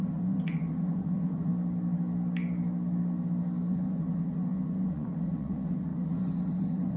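Steady low hum of room background noise, with three short, sharp, falling chirps about half a second in, about two seconds in and near the end.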